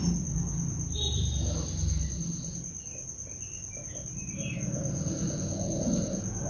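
Marker tip squeaking faintly on a whiteboard in short strokes as words are written, over a steady high-pitched chirring and a low room rumble.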